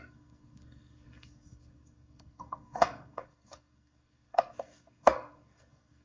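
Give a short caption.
Hard plastic parts of a mini electric garlic chopper clacking and clicking as they are handled and put together: a handful of sharp knocks.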